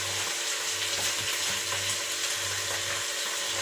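Ampalaya (bitter gourd) with egg and prawn cooking in an uncovered pot, giving a steady, soft frying sizzle. A low hum comes and goes underneath.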